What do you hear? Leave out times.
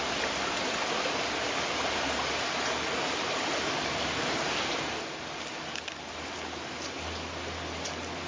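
Shallow stream rushing over stones, a steady rush of water.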